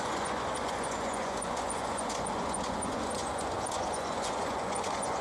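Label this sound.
model train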